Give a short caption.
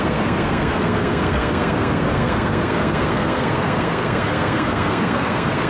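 Surf washing onto a sandy beach, a steady unbroken rush of noise.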